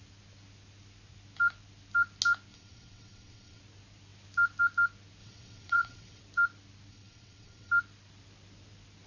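Nokia E50 keypad tones: short, identical high beeps, one for each key press while scrolling through the phone's menu, nine in all, coming singly and in quick runs of two or three.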